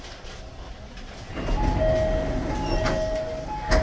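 Commuter train moving slowly along a station platform: a low rumble that swells about one and a half seconds in, with a steady high-pitched whine and a couple of sharp knocks near the end.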